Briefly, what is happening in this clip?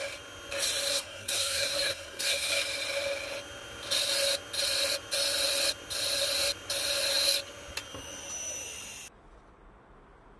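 Hand-held turning tool cutting a spinning ebony blank on a wood lathe.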